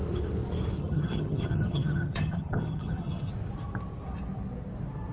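Dishes and utensils clinking and knocking in quick succession, with one louder knock about two and a half seconds in.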